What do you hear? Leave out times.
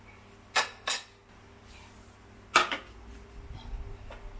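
Wooden chopsticks beating batter in a ceramic bowl.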